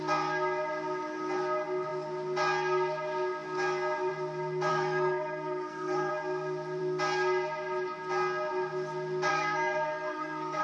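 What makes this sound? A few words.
church bell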